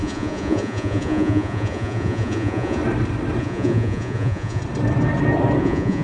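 Jet airliner passing high overhead: a steady low rumble, with a faint rising whine in the last couple of seconds.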